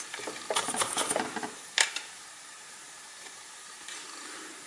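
Small circuit boards handled on a wooden workbench: a short run of light scraping and clicking, ending in one sharp click about two seconds in.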